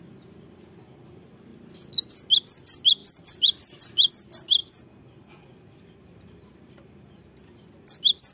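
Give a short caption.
Cinereous tit (gelatik batu) singing.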